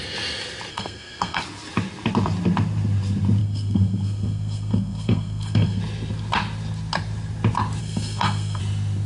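Screwdriver backing T20 Torx screws out of a Stihl backpack blower's plastic throttle handle: irregular small clicks and scrapes of the bit turning in the screw heads. A low steady hum runs underneath.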